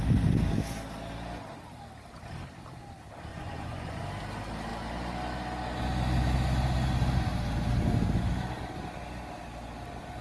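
Diesel engine of a Kubota walking tractor running, quieter about one and a half seconds in and louder again past the middle, with a few low thumps about half a second in.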